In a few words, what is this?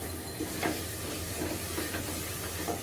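stirring pot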